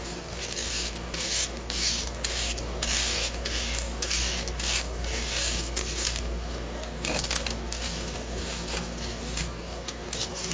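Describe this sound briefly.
Waxed deli paper crinkling and scraping in many quick, uneven strokes as it is rubbed and pressed by hand and with a plastic card, over a steady low hum.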